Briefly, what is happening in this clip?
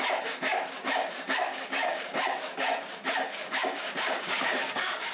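Handsaw cutting through a wooden board in repeated back-and-forth strokes.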